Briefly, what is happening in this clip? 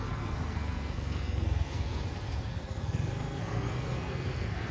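Street traffic noise: a car driving past close by.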